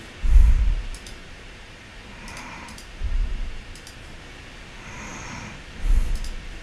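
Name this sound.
breathing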